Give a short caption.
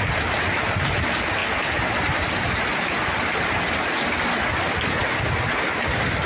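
Heavy rain pouring steadily in a strong wind, a dense even hiss, with a few short low gusts of wind buffeting the microphone.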